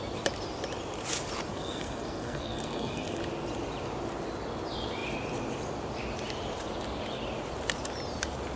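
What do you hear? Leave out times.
Birds chirping over a steady outdoor background hiss, with a few short light clicks and taps from handling the string and plastic bottle being tied to the birch trunk.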